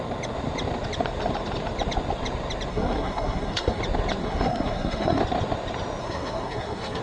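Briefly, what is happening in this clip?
Hummingbirds' wings humming in brief spells as they hover at the feeders, over a steady outdoor hiss.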